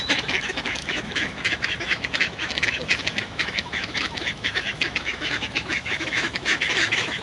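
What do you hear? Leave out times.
A large flock of mallards quacking and chattering continuously, many calls overlapping without a break.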